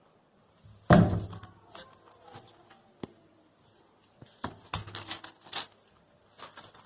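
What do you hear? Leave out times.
Handling noise of small canvas boards being unpacked: irregular knocks and taps as the boards are separated and set down on a table, with rustling and crinkling of their thin plastic wrap.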